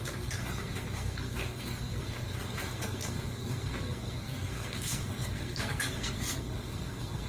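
Near-quiet room with a low steady hum and scattered faint ticks and scratches from Maltese puppies moving about and nudging a small plastic ball.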